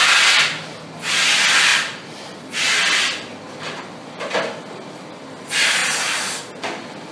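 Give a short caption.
A latex balloon being blown up by mouth: four long breathy blows into it with short pauses between, and a few quieter breaths in the gaps.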